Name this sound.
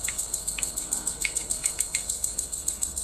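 coax cable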